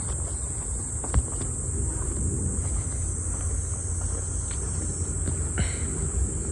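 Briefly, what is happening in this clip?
Steady, high-pitched insect chorus droning without a break over a low rumble, with a few faint clicks.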